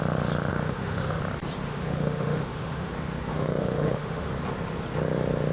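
Domestic cat purring, the purr swelling and fading with each breath, about four times in a slow rhythm.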